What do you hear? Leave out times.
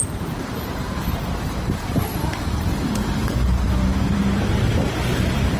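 Urban street traffic noise.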